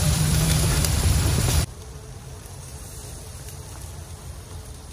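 Sauced chicken pieces sizzling on a gas grill: a steady, loud hiss with a low rumble that drops sharply about two seconds in and goes on much fainter.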